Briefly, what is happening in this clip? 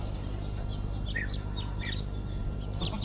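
Outdoor ambience of small birds chirping in short, scattered falling notes.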